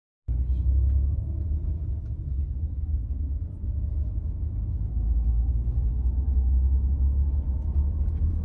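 Coach bus engine and road rumble heard from inside the passenger cabin, a heavy steady low drone with a faint whine rising in pitch as the bus gathers speed. It starts about half a second in and cuts off suddenly near the end.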